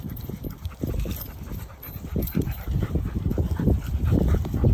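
A dog panting close by in short, uneven breaths that grow louder toward the end.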